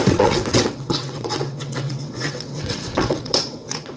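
A cardboard retail box being handled and folded: irregular scraping and rustling with a few sharp knocks, the loudest just after the start and again near the end.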